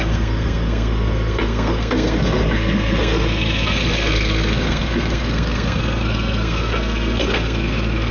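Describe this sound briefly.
JCB 3DX backhoe loader at work: its diesel engine runs steadily, its note rising in spells as the backhoe works. The bucket digs into dry soil with scraping and knocking as clods break and fall.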